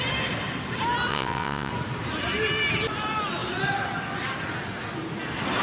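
Football stadium ambience from a live match broadcast: a steady wash of ground noise with scattered distant shouts from the pitch and stands.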